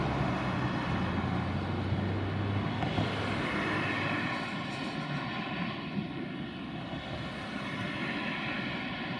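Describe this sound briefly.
A Siemens Imperio tram pulling away on its rails.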